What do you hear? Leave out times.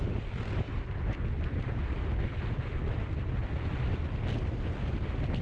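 Heavy wind buffeting on the microphone of a Kawasaki Ninja 250 riding at steady cruising speed, with the motorcycle's engine and road noise underneath. The rumble is loud and even throughout, with no change in speed.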